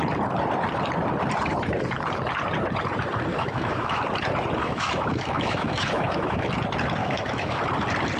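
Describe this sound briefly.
Onboard sound of a KTM 1290 Super Adventure S motorcycle underway: a steady rush of wind and road noise with the engine running underneath.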